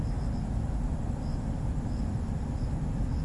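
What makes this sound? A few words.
cricket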